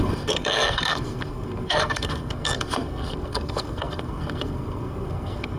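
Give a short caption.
New magnetic door weather strip being cut to length with a hand tool.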